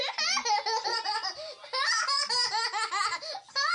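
Young girls laughing loudly and high-pitched, in two long fits of laughter with a brief break in between.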